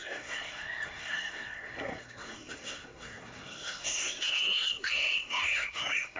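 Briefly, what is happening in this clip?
Ten-day-old piglet squealing while being handled for a vitamin injection.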